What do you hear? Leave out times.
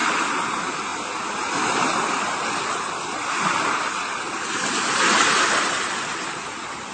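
Gentle ocean waves breaking and washing up a beach.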